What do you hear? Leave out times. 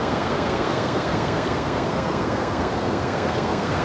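Sea surf breaking and washing up a sandy beach: a steady, continuous rush.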